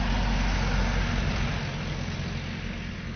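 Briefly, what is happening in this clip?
A motor vehicle driving past on a road.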